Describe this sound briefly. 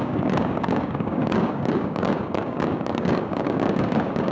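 Fireworks going off in a continuous barrage: dense, rapid crackling and popping with no pause.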